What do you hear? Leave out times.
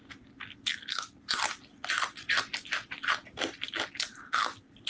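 Close-miked eating: crisp bites and crunchy chewing of raw bitter gourd and a crunchy fried topping over rice.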